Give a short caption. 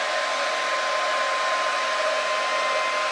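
Handheld hair dryer blowing poured acrylic paint outward across a canvas in a Dutch pour.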